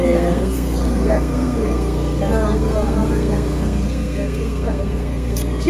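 Steady low road and engine rumble inside a moving car's cabin, with faint talking over it.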